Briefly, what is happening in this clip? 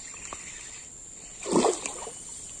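A hooked baung catfish splashing at the surface as it is played and reeled in, in two bouts.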